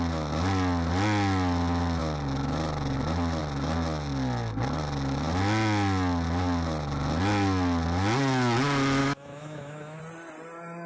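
Cagiva Mito 125 two-stroke single-cylinder engine at full throttle, recorded on board: the pitch climbs, drops back at each gear change, and climbs again, over and over. About nine seconds in, it cuts suddenly to the same kind of engine revving more quietly.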